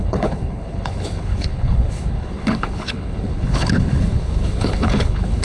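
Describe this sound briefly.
Items on a garage-sale table being picked up and handled: irregular clicks, knocks and rustles of boxes, plastic bags and small objects.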